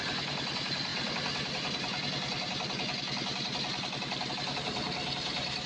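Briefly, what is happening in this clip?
Homemade circular sawmill's large blade ripping a mahogany beam lengthwise: a loud, steady cutting noise over the machine's running hum.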